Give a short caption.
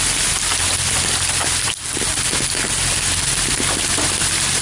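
Steady heavy rain: a constant hiss with many close drops ticking through it. It dips out briefly a few times.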